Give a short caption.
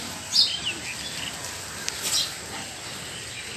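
Birds chirping: a few short, high chirps, some dropping in pitch, over steady outdoor background noise.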